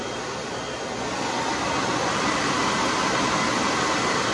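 Large hair dryer running steadily, an even rush of air with a faint motor whine, blowing wet acrylic paint outward; it grows a little louder about two seconds in.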